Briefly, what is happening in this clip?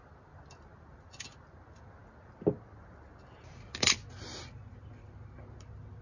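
Small metal clinks and taps of a wheel hub, its fasteners and hand tools being handled on a removed rear trailing arm.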